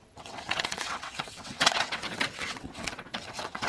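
A sheet of paper rustling and crinkling as it is unfolded and handled, starting about half a second in.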